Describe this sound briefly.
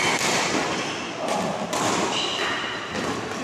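Badminton rally.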